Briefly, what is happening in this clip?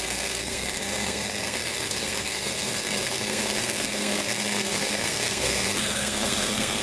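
Robotic Fronius CMT (cold metal transfer) MIG welding arc burning steadily: a continuous noisy hiss.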